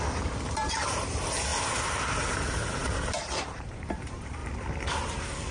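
A utensil moving chicken around in a large metal pot of simmering green curry, with a soft hiss and two sharp clinks against the pot, just under a second in and a little past three seconds.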